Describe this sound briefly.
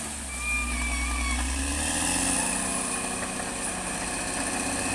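Caterpillar D6R XL bulldozer's diesel engine running as the machine works the slope.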